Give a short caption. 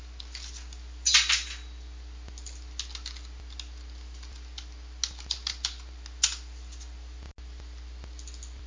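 Computer keyboard keys tapped in a few short, scattered clusters of clicks, over a steady low hum.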